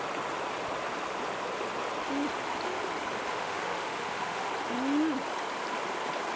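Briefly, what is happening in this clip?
Shallow stream running steadily over rocks. A few short, low sounds rise and fall in pitch on top of it.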